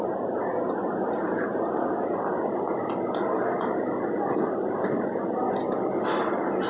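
Supermarket shop-floor background noise, a steady hiss with two short clicks about three and a half and four and a half seconds in.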